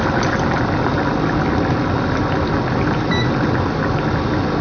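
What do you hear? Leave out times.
Curry udon broth simmering in a stainless steel saucepan, a steady bubbling hiss.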